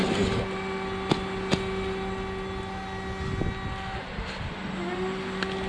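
Steady mechanical hum from an enclosed car-carrier truck as its rear hydraulic liftgate ramp is lowered. There are two sharp clicks a little over a second in and a slight shift in pitch about five seconds in.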